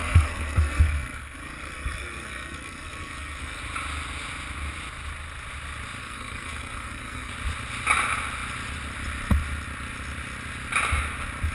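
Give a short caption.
Off-road dirt bike engine running steadily beneath a helmet camera while riding over rough, muddy grass, with wind rumble on the microphone.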